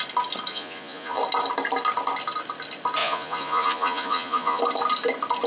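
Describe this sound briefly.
Thin stream of tap water running from a bathroom faucet and splashing into the sink, uneven and changing in loudness as a kitten's paw and tongue break into the stream.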